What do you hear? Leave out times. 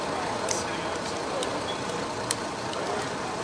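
Distant chatter of a group of softball players.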